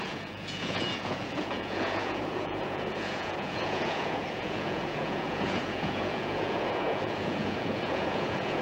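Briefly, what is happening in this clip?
Passenger train running along the track: a steady rumble of wheels on the rails over a low steady hum.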